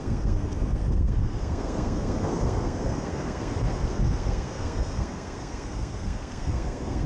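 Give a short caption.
Wind buffeting the microphone in irregular gusts over the wash of shallow surf.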